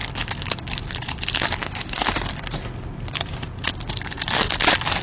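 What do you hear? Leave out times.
Trading card packs torn open by hand.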